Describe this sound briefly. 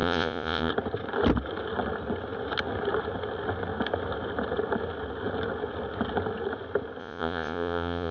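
Mountain bike ridden along a rough dirt and grass trail, picked up by an action camera riding with it.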